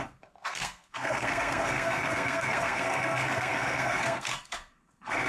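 Small electric sewing machine stitching, running in spurts with a steady hum: it stops just after the start, gives a short burst about half a second in, runs for about three seconds, pauses, then starts again near the end.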